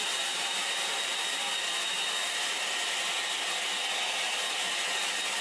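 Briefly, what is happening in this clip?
Hand-held hair dryer blowing steadily on one setting over wet watercolour paper: an even rush of air with a thin high whine.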